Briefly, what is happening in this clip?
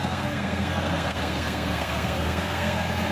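Sonalika DI-50 RX tractor's diesel engine running steadily while it pulls a rotary tiller through the soil. The engine note holds at one even pitch, with the tiller's churning noise spread above it.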